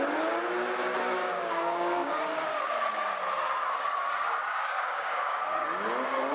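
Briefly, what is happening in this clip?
Drift cars sliding through corners in a tandem run. The engines rev up and down constantly over the haze of screeching tyres.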